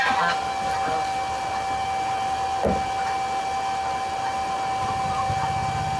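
Steady mechanical hum of the electric pump draining the geese's plastic wading pool. A goose honks briefly at the very start, there is a sharp click about two and a half seconds in, and a low pulsing drone joins near the end.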